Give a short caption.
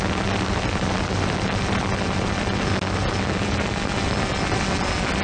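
Small multirotor drone's propellers buzzing steadily, a constant hum over rushing noise.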